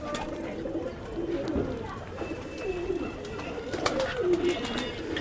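Domestic pigeons cooing in a loft, low wavering coos one after another, with a few faint clicks among them.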